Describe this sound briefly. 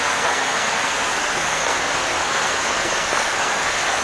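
Steady rushing noise that does not change.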